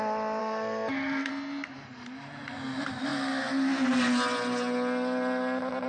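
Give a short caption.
Rally car engines at high revs as the cars race past on a road stage.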